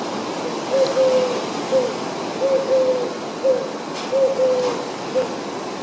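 A dove cooing in repeated three-note phrases: a short coo, a longer, slightly falling coo, then a short coo, about four times over, above a steady background hiss.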